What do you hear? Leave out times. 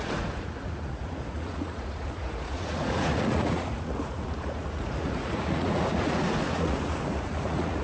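Small sea waves breaking and washing up a sandy beach.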